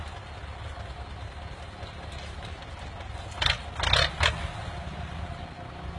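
Tractor's diesel engine running steadily under load with a low rumble as it hauls a heavily loaded trolley. A few brief, loud rushes of noise come between about three and a half and four and a half seconds in.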